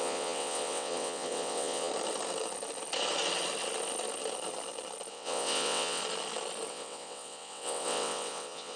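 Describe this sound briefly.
Exposed springs of a spring reverb tank scraped and prodded with a thin wire and amplified through a feedback pedal, giving a harsh, dense noise drone with a steady hum underneath. The texture surges anew with sudden jumps several times.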